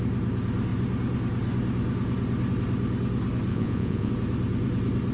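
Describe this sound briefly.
Ford Mustang GT's 4.6-litre two-valve V8 idling steadily through a DNA Motoring cat-back exhaust and an off-road H-pipe, with a deep, even rumble from the tailpipe.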